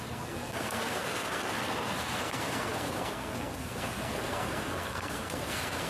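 Surf washing on the shore mixed with wind on the microphone: a steady rushing noise that swells and eases every second or two, with a few faint clicks.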